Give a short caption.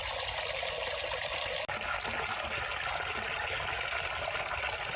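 Water trickling and running steadily.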